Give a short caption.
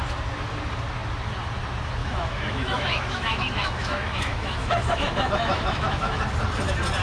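Small park ride train under way with passengers aboard: a steady low rumble from the train and its wheels, with frequent short clicks from the track.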